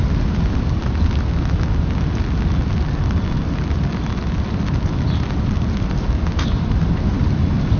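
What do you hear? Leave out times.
Steady rain falling.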